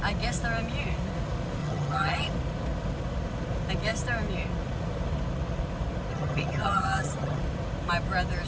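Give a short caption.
Steady low rumble of a car driving, heard from inside the cabin, with a voice speaking in short snatches over it.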